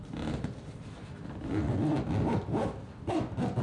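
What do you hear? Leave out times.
Hands rubbing and pressing along the fabric cover of an inflated pontoon.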